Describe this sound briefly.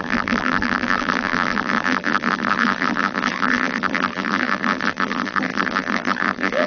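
A flock of domestic ducks quacking.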